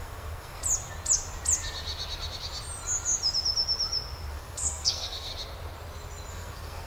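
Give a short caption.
Songbirds singing.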